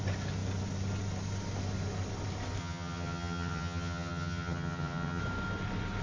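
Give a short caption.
John Deere 9420 four-wheel-drive tractor's diesel engine running steadily under load as it pulls an air seeder.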